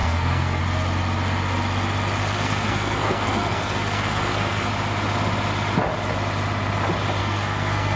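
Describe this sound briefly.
Heavy diesel engine of earthmoving machinery running steadily.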